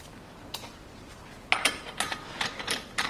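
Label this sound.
ratchet wrench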